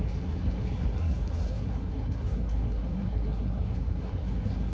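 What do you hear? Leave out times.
Steady low engine and road rumble from inside a moving city bus, with a constant mid-pitched whine and a few light rattles.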